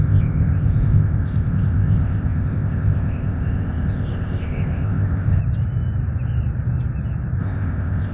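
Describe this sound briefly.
Outdoor dawn chorus: many birds chirping and calling over a steady low rumble.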